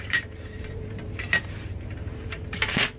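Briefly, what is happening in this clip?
A ramrod worked down the bore of a flintlock muzzleloading rifle, pushing a tight greased-patched ball. It gives irregular sharp metallic clicks and knocks, about six strong ones, as the rod strikes and scrapes the muzzle. The patch lube has gone stiff in the cold, so the ball goes down hard.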